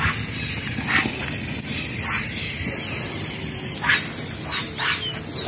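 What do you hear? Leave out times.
Forest ambience: a steady high insect drone with scattered bird chirps, broken by a dozen or so sharp cracks and clicks.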